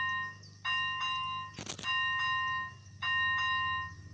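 Railway level-crossing warning bell ringing, a clear bell tone struck over and over about once a second, over a steady low hum. Two sharp clicks come about one and a half seconds in.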